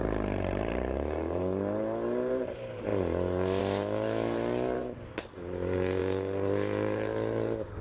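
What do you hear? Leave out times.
2016 Ford Focus RS's turbocharged 2.3-litre four-cylinder running through a COBB turboback exhaust with its valve open, accelerating moderately through the gears. The note rises in pitch in each gear and drops at each of about three upshifts, with sharp pops at the later shifts.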